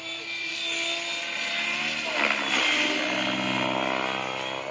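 Gaui X7 electric RC helicopter in flight: a steady whine from its motor and rotor blades. About two and a half seconds in it gets louder and its pitch dips a little.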